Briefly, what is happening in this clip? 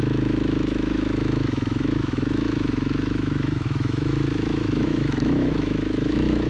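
Dirt bike engine running at low revs on technical trail, the engine note stepping up and down several times as the throttle opens and closes.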